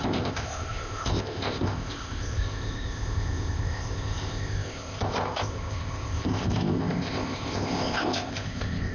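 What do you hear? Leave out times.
Mack LEU garbage truck's diesel engine revving up and down to drive the hydraulics as the arms lift the Curotto carry can over the cab and dump it, with a rising and falling whine of the pump.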